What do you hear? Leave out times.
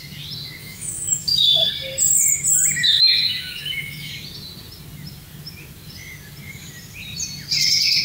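Birds singing.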